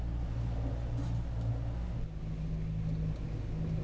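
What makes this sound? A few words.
boat engine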